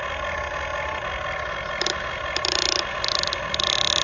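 A Huina RC excavator's small electric motors and gearboxes whine steadily as the boom lowers and the bucket is driven into loose dirt. Several short, louder rasping bursts come in the second half.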